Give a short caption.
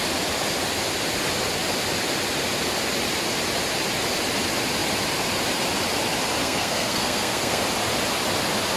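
Waterfall rushing with a steady sound of falling water.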